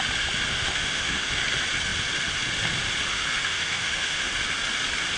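Small waterfall splashing down over boulders into a pool: a steady rush of falling water.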